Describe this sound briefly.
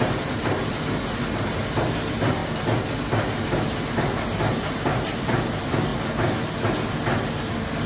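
HüllerHille NBH 170 machining centre rough boring, a roughing cut of about 3 mm per side with a boring head and CNMG insert under flood coolant: a steady coolant hiss over the spindle's hum.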